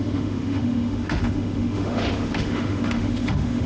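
A steady low hum throughout, with a few faint clicks.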